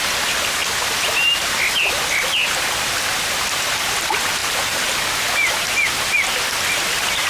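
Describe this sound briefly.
Nature ambience.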